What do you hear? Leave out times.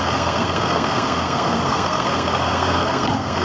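New Holland TN75DA tractor's diesel engine running steadily at low speed as the tractor drives slowly over gravel.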